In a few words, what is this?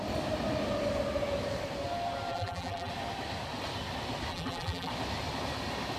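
train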